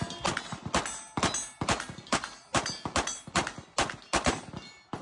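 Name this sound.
pistol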